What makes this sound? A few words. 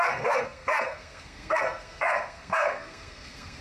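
dog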